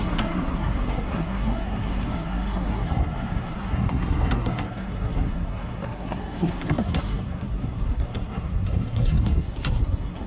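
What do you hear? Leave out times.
Isuzu D-Max V-Cross pickup's diesel engine running low as the truck crawls away down a sandy, brushy slope, with wind on the microphone. A few sharp knocks and scrapes come through.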